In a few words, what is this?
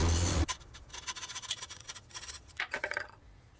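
woodworking hand tools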